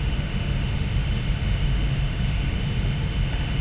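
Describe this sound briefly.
Cabin sound of a Ryanair Boeing 737-800 on final approach: a steady drone of engines and airflow with fixed whining engine tones over it. A few brief, louder noises break through.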